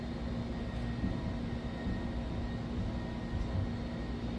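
Gildemeister Twin 65 CNC turning and milling center running with its tailstock traversing: a steady machine hum with a constant low tone and a fainter high whine.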